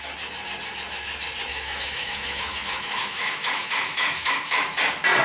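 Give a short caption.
Kitchen utensils played as percussion on tableware.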